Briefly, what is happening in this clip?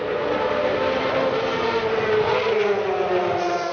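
Group C sports-prototype race cars passing at racing speed, one after another.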